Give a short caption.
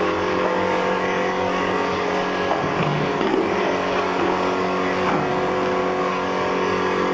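Induction forging machine running, a steady electrical hum and drone made of several steady tones at one level.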